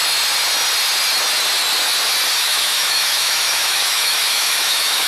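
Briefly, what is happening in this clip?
DeWalt angle grinder with a cut-off wheel cutting through a steel bar held in a vise, a loud steady high grinding hiss.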